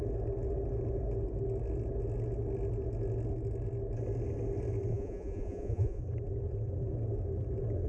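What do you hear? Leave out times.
Steady wind and road rumble on a handlebar-mounted camera as a bicycle rolls along asphalt.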